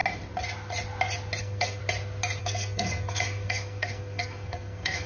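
Metal spoon knocking and scraping against a plastic bowl, about three sharp taps a second, as dried anchovies are shaken out into a wok, over a low steady hum.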